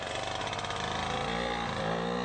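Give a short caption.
Snowmobile engine on a homemade go-kart running under throttle as the kart pulls away.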